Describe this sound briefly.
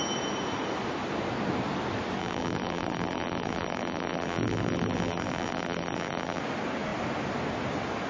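River water rushing over rocky rapids.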